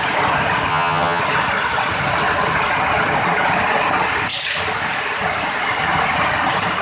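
Steady hissing background noise with a sharp knock about four and a half seconds in and a lighter click near the end.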